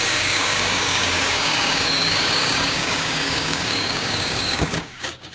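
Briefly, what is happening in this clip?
Two cordless drills running at full speed, boring 3/4-inch spade bits through a wooden board, with a high whine over the noise of the cutting.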